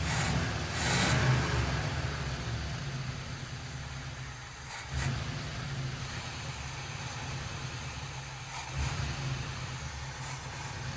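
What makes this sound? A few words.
truck engine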